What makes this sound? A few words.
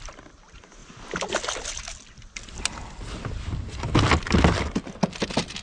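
fish splashing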